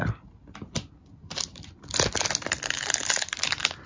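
A few light clicks of trading cards being handled, then, about halfway in, a foil trading-card pack wrapper crinkling steadily.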